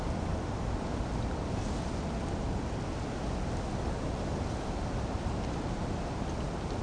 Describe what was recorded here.
a cold wind from south-west in dry gras and a group of poplar trees, (PCM D50)